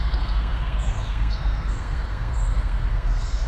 all the mornings of the ... - jun 17 2013 monday 07:08